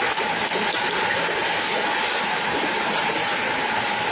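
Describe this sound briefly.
Noodles being eaten with chopsticks from a metal camping pot.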